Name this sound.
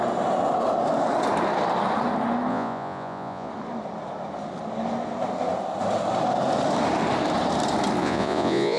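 cars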